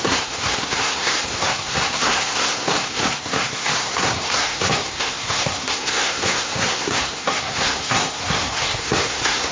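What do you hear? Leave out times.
Gloved hands rubbing and squeezing damp, clumping flour in a basin for a crispy fried-chicken coating.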